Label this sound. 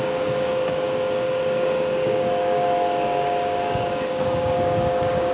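car alert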